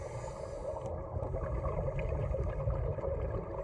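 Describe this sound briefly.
Scuba regulator breathing heard underwater.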